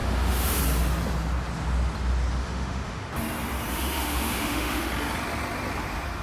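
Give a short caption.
Steady city road traffic.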